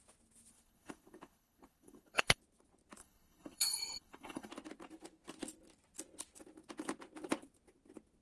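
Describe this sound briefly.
Small screwdriver and wires handled against a DC-DC boost converter module's screw terminal block.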